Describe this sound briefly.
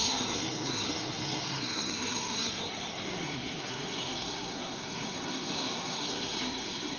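Turbine helicopter running on the ground.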